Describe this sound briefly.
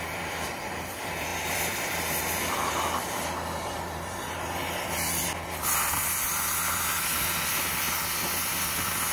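Oxy-fuel cutting torch hissing steadily as it cuts a circular hole through a steel bracket plate.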